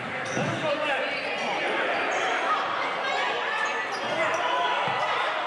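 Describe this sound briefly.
Basketball being dribbled on a hardwood gym floor amid continuous shouting and chatter from players and spectators, echoing in a large gymnasium.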